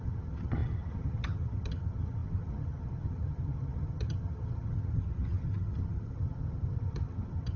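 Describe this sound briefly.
Scattered, irregular clicks of a computer mouse and keyboard, about a dozen in all.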